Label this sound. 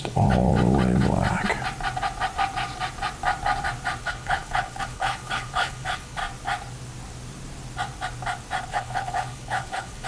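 paintbrush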